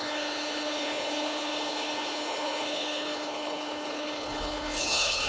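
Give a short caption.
Bosch GHO 26-82 D 710 W electric planer running free with a steady high motor whine.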